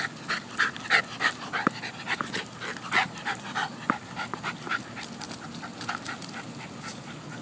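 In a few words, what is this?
dog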